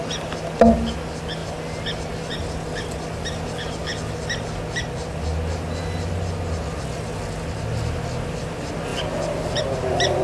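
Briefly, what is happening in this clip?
Outdoor waterhole ambience.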